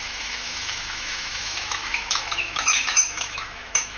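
Beaten egg poured into hot butter with sliced mushrooms in a frying pan, sizzling steadily. From about two seconds in, a run of sharp clicks and taps, kitchen utensils knocking against the bowl and pan, as the sizzle dies down.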